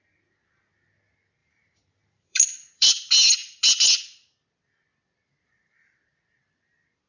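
Black francolin calling once: a harsh, grating phrase of about five notes in under two seconds, starting about two and a half seconds in.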